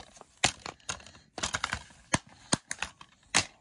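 Plastic VHS and DVD cases clicking and clacking as they are handled and set down: a string of irregular sharp clicks, the loudest about two and a half and three and a half seconds in.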